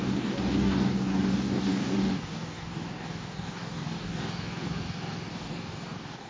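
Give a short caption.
Motorboat engine running with a steady hum and the wash of water.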